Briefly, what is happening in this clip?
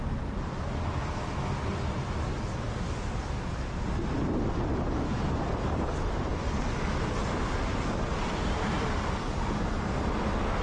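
Steady city traffic noise: cross traffic and buses passing through an intersection, with wind buffeting the microphone as a low rumble.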